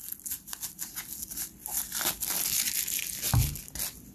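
Plastic shrink wrap crinkling and tearing as it is peeled off a stack of trading cards, with a soft thump about three and a half seconds in.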